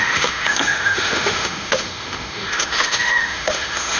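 Sharp knocks of a tool striking young coconut (buko) shells as they are opened: three loud knocks about two seconds apart, with lighter taps between.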